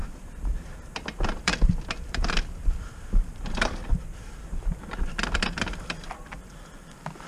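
Trek Roscoe 6 hardtail mountain bike rolling down rooty dirt singletrack: a run of sharp clicks and rattles as the tyres hit roots and rocks, over a steady low rumble.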